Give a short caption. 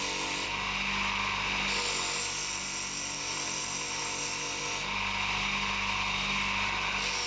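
Bench grinder running with its wheel rubbing against a metal lighter case pressed into it, cleaning off rust: a steady motor hum under a loud grinding rub.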